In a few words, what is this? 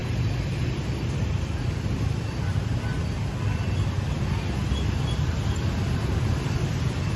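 traffic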